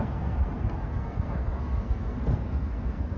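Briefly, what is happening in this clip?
Street traffic.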